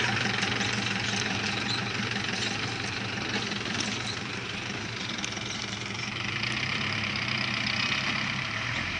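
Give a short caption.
Nissan Jonga jeep's engine running steadily as it drives over a ploughed field.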